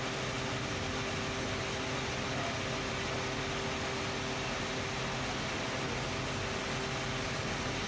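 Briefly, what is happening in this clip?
Steady roadside noise of traffic and a running engine with a constant hum, under the voices of a crowd of onlookers.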